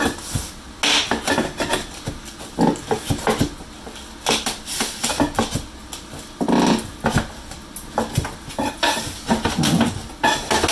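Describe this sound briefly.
An old interior window sill being pried loose with a pry bar: a run of creaks and squeaks as it gives way, mixed with scraping and knocks.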